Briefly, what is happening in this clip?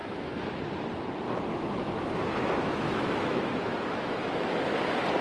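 Sea waves washing on the shore.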